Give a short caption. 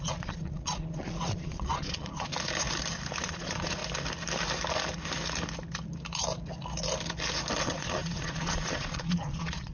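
Cool Ranch Doritos tortilla chips being bitten and chewed close up, with many short, irregular crunches, over a faint steady low hum.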